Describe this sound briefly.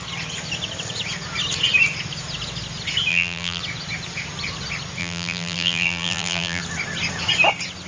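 Mother hen clucking and her chicks cheeping as they forage through dry leaf litter, with short calls repeating throughout.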